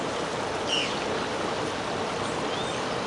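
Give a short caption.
Steady rushing of a river, with short high chirps now and then over it.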